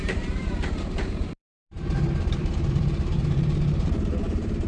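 Steady low engine drone with a throbbing pulse, broken by a brief total dropout about one and a half seconds in.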